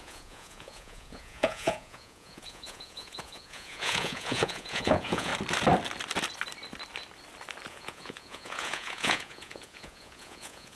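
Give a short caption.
Intermittent knocks, thuds and scraping of hands-on building work: a broom sweeping brick rubble, hollow clay bricks being set down, and a cement mixer being shifted on a trailer bed. The knocks come at irregular intervals, with several louder thuds among them.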